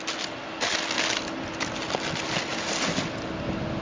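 Tissue paper crinkling and rustling in a shoebox as a sneaker is unwrapped and lifted out, a run of crackly bursts lasting about three seconds.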